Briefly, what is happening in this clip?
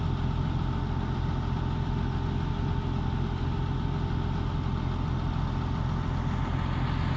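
Komatsu D85E-SS bulldozer's diesel engine running steadily.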